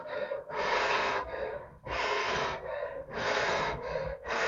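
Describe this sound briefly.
A person blowing on a chopstick-held bite of hot cup-ramen noodles to cool it.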